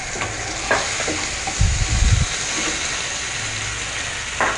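Hot oil sizzling steadily in a non-stick kadai as a tempering of peanuts, dals, chillies, turmeric and freshly added ginger-garlic paste fries, with a wooden spatula stirring through it and clicking against the pan a couple of times.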